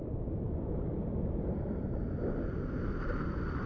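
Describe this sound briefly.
Rushing whitewater: a loud, steady rumble of water noise, heaviest in the low end.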